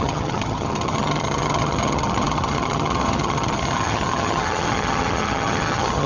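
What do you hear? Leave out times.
Onboard sound of a 125cc two-stroke kart engine at racing speed.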